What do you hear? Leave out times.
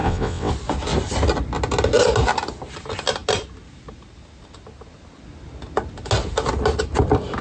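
Cardboard liquor gift box being handled and turned over in the hands: scrapes, rubs and light taps of fingers on the glossy board, in three short spells with quiet between.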